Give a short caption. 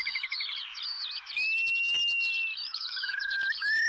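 Curlew calling.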